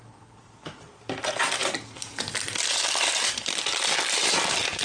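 Foil wrapper of a 2017-18 Panini Prizm Fast Break basketball card pack crinkling as it is torn open by hand. It starts about a second in after a single click, and grows louder toward the end.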